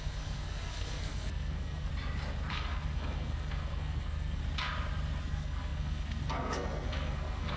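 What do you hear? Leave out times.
A heavy engine idling steadily with a deep hum, with short noises coming and going over it.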